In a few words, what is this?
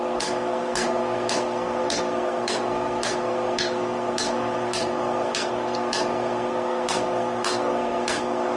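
hammer on anvil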